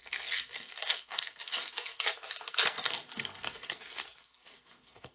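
Foil Pokémon TCG booster pack wrapper being crinkled and torn open, an irregular crackle of plastic foil that fades out about four and a half seconds in.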